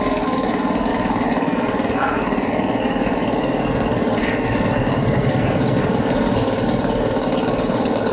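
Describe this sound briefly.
Anest Iwata Crown 2 hp reciprocating air compressor running steadily, its electric motor driving the belt-driven piston pump that fills the 160-litre tank.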